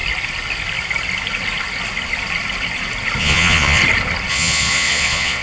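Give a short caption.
Water trickling and running steadily.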